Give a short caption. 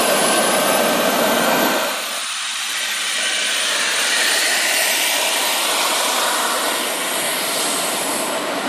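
The twin JetCentral Super Eagle model jet turbines of a large RC F-4 Phantom running while the jet taxis: a loud, steady rush with a high turbine whine that shifts in pitch.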